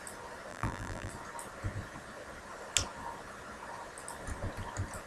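Scattered faint clicks of a computer mouse and keyboard being worked, the sharpest about three seconds in.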